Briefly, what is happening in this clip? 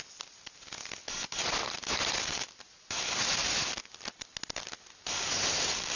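Scattered light clicks and rustles of tools being handled.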